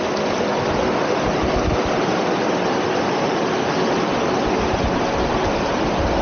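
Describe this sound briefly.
Shallow mountain river rushing over flat rock slabs and small cascades, a steady rush of water.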